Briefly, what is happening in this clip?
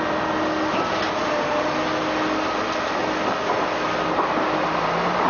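Concrete mixer truck and concrete pump running together: a steady, loud mechanical din of diesel engines and machinery, with a few faint knocks.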